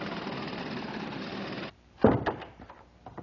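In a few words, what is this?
traffic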